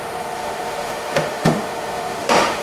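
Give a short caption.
Plastic push-in retaining clips on a Chevy Malibu's front grille being pressed into place, each seating with a sharp click; four separate clicks.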